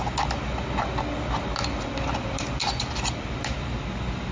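Scattered light clicks and taps of a hand-held tool working grease down into the cavity of a Bridgeport mill's bull gear housing. The clicks are irregular, about eight of them.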